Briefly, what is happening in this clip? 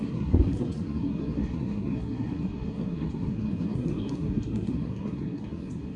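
Freight train rolling away along the line, the low rumble of its wheels on the rails fading steadily.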